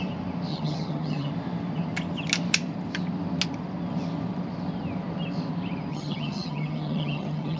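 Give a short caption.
Birds chirping over a steady low hum.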